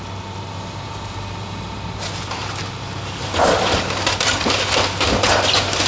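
Wooden roof timbers cracking and splintering as a demolition machine pulls a building's roof down: scattered crackles build to a dense run of loud snaps and breaks from a little past halfway. A steady low engine hum runs underneath.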